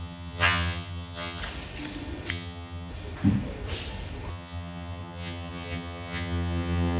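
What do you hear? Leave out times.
Barber's hair-cutting scissors snipping through wet hair held between the fingers: a string of short, sharp snips at an uneven pace.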